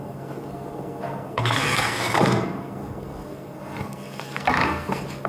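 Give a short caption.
Wooden bread peel scraping over the stone floor of an electric stone oven as a loaf in its baking form is slid in: two scraping slides with a few light knocks between them.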